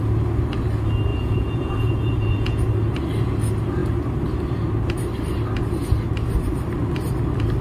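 Steady low hum and rumble of background machinery or traffic, with faint light scratches and taps of a pencil drawing on paper.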